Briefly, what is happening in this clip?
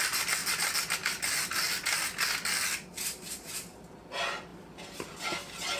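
A flour-and-oil roux being stirred in an enameled cast-iron skillet.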